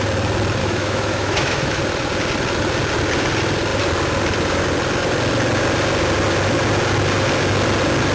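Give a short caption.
Trail motorcycle engine running at low, steady speed as it picks its way along a rough lane.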